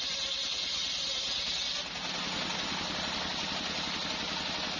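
Engine-driven homemade circular sawmill running, its large blade ripping a hardwood board lengthwise over a steady engine beat. About two seconds in, the high cutting sound stops while the engine and spinning blade keep running.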